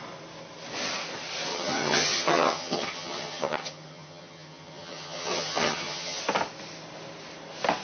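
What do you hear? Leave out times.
A cardboard model train-set box being handled and its lid lifted off: rustling and scraping of cardboard, with several sharp knocks and clicks.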